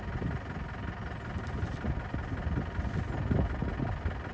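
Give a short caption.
A safari vehicle's engine idling steadily, a low rumble with no changes in speed.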